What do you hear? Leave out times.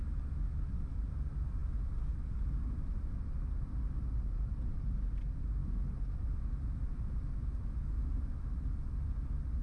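Campervan driving along a country lane, heard from inside the cab: a steady low rumble of engine and road noise.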